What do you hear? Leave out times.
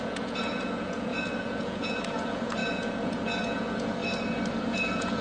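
EMD GP9 diesel locomotive with a 16-cylinder 567 engine, running as it pulls passenger cars slowly past, growing louder as it draws near.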